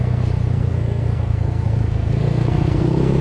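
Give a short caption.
Yamaha Mio Soul scooter's single-cylinder four-stroke engine, fitted with a 58 mm piston and stock valves, running under way.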